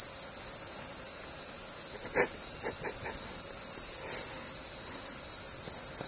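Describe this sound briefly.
Night chorus of crickets and katydids trilling steadily in tropical forest. A higher, pulsing trill stops and starts several times over it.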